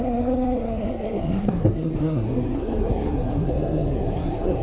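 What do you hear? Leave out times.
BMW S1000RR sportbike's inline-four engine and exhaust under way, its pitch rising and falling with the throttle and stepping suddenly several times at gear changes.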